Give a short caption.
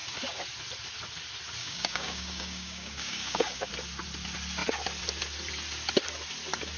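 Pork pieces and onions frying in hot oil in a metal wok, sizzling, while a perforated metal spatula stirs them, scraping and knocking against the pan over and over.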